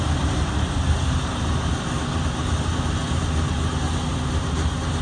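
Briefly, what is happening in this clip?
Corn harvesting machinery and tractor running steadily under load, a continuous heavy engine rumble with a held whining hum.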